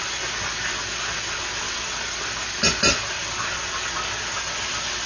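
Two quick metallic clinks of cookware at the stove, a fraction of a second apart, about halfway through, over a steady low hiss.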